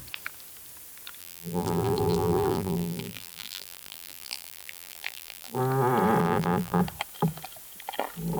Lithuania, Utena, moaning tree and ants
contact microphones put into earth near the pine tree...